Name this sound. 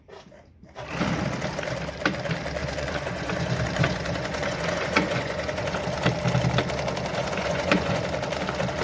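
sewing machine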